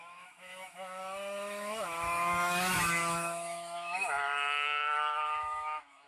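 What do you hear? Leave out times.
Racing underbone motorcycle accelerating hard toward the listener, its engine note climbing in pitch through gear changes.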